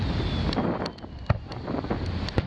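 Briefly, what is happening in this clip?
Fireworks going off: a string of sharp bangs and cracks from shells launching and bursting.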